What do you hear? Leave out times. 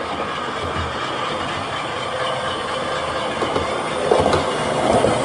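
Model railway train rolling along the track.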